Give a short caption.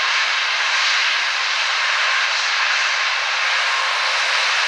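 Antonov An-124's four Progress D-18T turbofan engines running at high power through the takeoff run: a loud, steady jet noise with whining tones.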